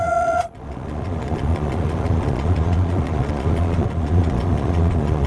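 The E.656 electric locomotive's horn holds one steady note and cuts off suddenly under a second in. The locomotive's steady running rumble then carries on, heard from inside the cab as it runs along the track.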